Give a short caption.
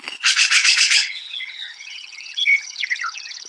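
Black-billed magpie chattering.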